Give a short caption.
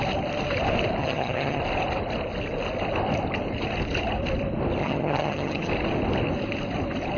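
Wind blowing across the microphone over open, rippling water, a steady rushing noise.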